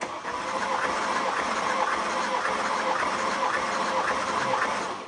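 Mercedes-AMG M157 5.5-litre biturbo V8 turned over by its starter for a compression test: a steady, rhythmic cranking with a starter whine that starts just after the beginning and stops sharply near the end.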